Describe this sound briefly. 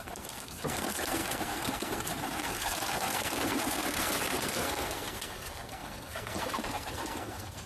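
Domestic pigeons cooing in a loft.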